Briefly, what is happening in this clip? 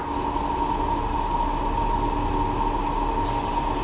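A self-parking Audi car moving slowly through a parking garage: a steady low engine rumble with a constant hum.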